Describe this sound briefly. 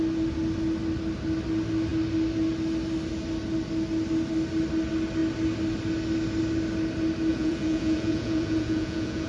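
Airliner noise on an airport apron.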